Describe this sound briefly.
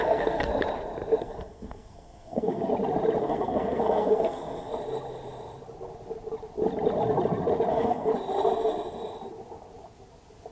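Scuba regulator exhaust.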